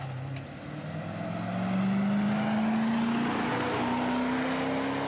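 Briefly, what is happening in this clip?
Historic rally cars accelerating hard past on a stage, engine pitch climbing as each pulls away, in three separate passes joined by abrupt cuts. Among them are a Porsche 911's air-cooled flat-six and a Porsche 928's V8.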